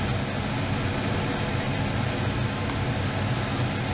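A steady low mechanical hum with an even hiss over it, running without a break.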